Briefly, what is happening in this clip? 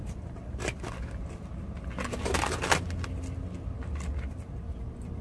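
Prairie dogs gnawing on a puffed rice cake: short, crisp crunches and snaps at irregular intervals, some in quick little clusters.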